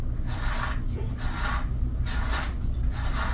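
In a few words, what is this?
dog brushing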